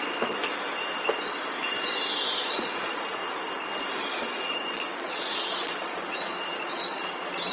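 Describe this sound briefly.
Small birds chirping over and over in quick downward-sweeping notes, with scattered sharp taps of a great spotted woodpecker pecking at a tree trunk.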